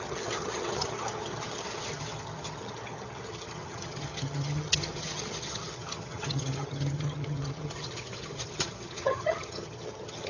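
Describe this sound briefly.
Dogs running and romping on soft ground: scattered paw thuds and scuffs.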